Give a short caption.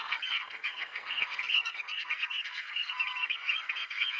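A dense chorus of calling black-tailed godwits and black-headed gulls.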